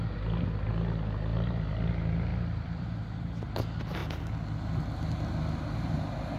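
Off-road 4x4 engines running at low revs, a steady low drone, as the vehicles creep across rough ground. Two short knocks come a little under three and a half seconds in.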